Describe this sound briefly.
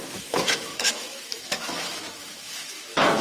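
Chicken pieces with onions and peppers sizzling on a gas barbecue's hot griddle plate, with a spoon and a slotted spatula scraping across the plate and tossing the food in short, irregular strokes.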